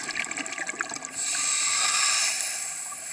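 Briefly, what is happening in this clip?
Scuba diver's breathing through a regulator underwater: hissing inhalations and rushing, gurgling exhaled bubbles in a slow repeating cycle, about five breaths.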